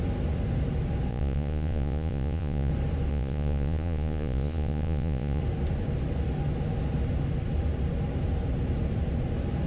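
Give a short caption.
Airbus A320 jet engines heard from the cockpit as a steady low rumble.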